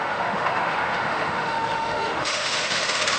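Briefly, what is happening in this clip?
Drag-racing car engines running and revving, loud and rough. The sound changes abruptly several times as one engine gives way to another.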